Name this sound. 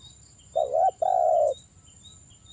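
spotted dove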